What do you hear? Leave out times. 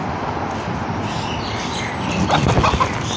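Poultry-pen ambience: faint chirps and clucks over a steady background hiss.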